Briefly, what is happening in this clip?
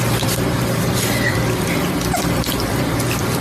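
Puppy whimpering.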